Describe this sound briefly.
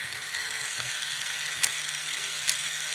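Clicks from handling a plastic Trackmaster toy engine.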